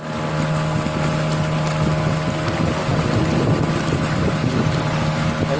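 Motor of a small fishing boat running steadily under way, a constant low hum over a background hiss.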